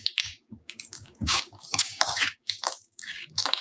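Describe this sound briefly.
Bread dough kneaded by hand on a plastic mat.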